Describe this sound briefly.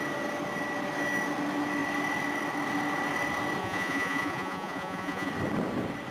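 Boeing 777-300ER's GE90 jet engines on final approach: a steady engine drone over a rushing noise, with several held tones.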